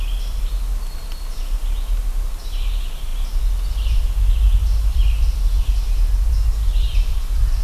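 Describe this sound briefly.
Songbirds chirping and calling over and over, short separate notes throughout, over a low, fluctuating rumble of wind on the microphone.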